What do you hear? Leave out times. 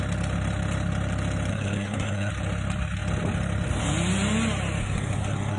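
A compact track loader's engine runs steadily throughout.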